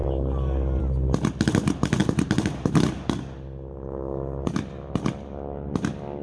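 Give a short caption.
Blank gunfire from a WWII battle re-enactment.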